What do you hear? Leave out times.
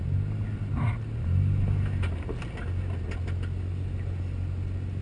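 Jeep Wrangler JK engine running at low revs as it crawls over loose rock, the note rising and easing in short blips before settling steady. Stones click and knock under the tires.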